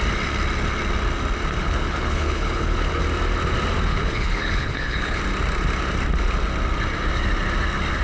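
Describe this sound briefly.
Racing kart engine running at speed, its pitch slowly rising and falling through corners and straights, heard from an onboard camera with heavy wind and chassis rumble over it.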